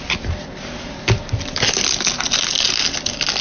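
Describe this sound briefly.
A few soft clicks of cards being handled.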